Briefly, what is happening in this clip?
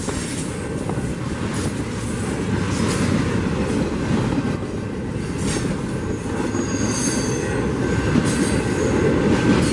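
Double-stack intermodal freight train passing.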